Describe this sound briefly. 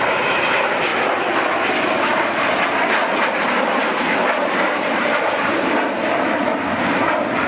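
Avro Vulcan XH558 delta-wing bomber flying past low, its four Rolls-Royce Olympus turbojets giving a loud, steady jet roar.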